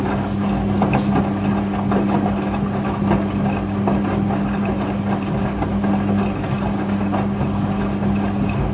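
Midea front-loading washing machine running its first rinse: the motor hums steadily as the drum turns and the wet laundry tumbles, with many small knocks. The hum stops near the end.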